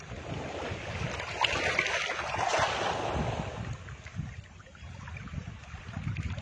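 Wind buffeting the microphone over the wash of river water, with a short click near the end.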